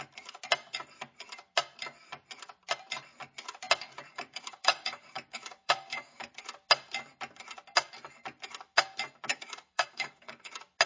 Rue Bernard Chochoy, Esquerdes, France - Esquerdes - Maison du Papier
Esquerdes (Pas-de-Calais)
Maison du papier
La presse manuelle
Hauts-de-France, France métropolitaine, France, 28 March 2022